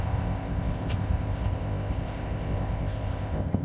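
Ferrosur Roca freight train passing: the diesel locomotive's steady low rumble under the noise of the hopper wagons rolling over the rails.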